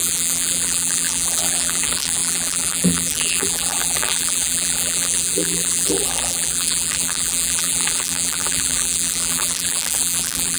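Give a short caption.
Pork, bean sprouts and vegetables sizzling steadily in a hot frying pan, with scattered clicks and scrapes as the food is stirred.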